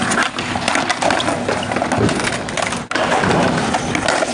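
Skateboard wheels rolling on asphalt with several sharp wooden clacks of the tail popping and the board slapping down as flatground flip tricks are tried.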